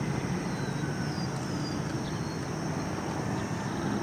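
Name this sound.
outdoor ambience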